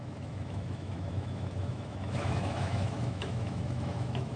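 Okra in mustard-poppy-seed gravy simmering in a steel kadai, over a steady low hum. About two seconds in, a wooden spatula starts stirring it, giving a louder wet, sloshing noise with a couple of light taps against the pan.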